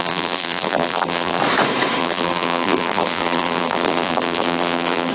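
Handling noise from a paper instruction manual being picked up and opened: irregular light rustles and taps of paper, thinning out toward the end.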